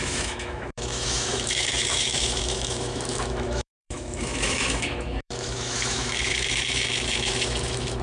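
Small scent booster beads pouring from a bottle into a plastic cup and sprinkling into a washer drum, a dry rattling patter in two longer pours, cut off abruptly between short clips.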